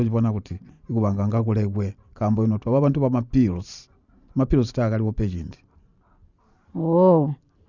Regina Munkuli interviews Mr. Mwinde, Historian at Chief Siansali’s Court, about the traditional tribal identification which was customary among Batonga women, namely the removal of the front six teeth. Regina then asks about the traditional marriage among the Batonga and Samuel Mwinde describes in detail how, and through whom a marriage was arranged between two families. The interview also briefly touches upon the performance of Ngoma Buntibe; Mr Mwinde explains that traditionally, it is played to honour a married man who has passed on, mainly, for a chief or headman. Traditionally, it is only performed in the context of a funeral.
Zimbabwe